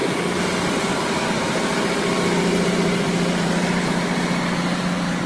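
Case IH tractor's diesel engine running steadily under load as it drives past pulling a seed drill through stubble, its level dropping slightly near the end as it moves away.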